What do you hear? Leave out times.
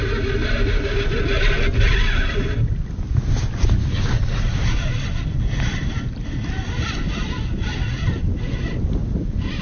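Wind buffeting the microphone.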